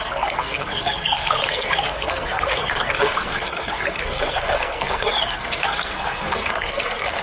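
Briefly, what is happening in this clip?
A colony of white-eyes (pleci) calling together: a continuous, dense chatter of overlapping short chirps and twitters.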